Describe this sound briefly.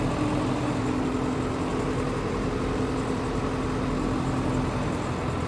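MTZ (Belarus) tractor's diesel engine running steadily while it pushes snow with its front loader, the engine note rising and falling a little with the load.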